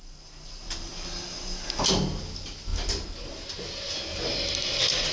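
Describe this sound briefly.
Dover elevator car in use.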